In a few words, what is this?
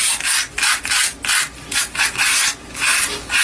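razor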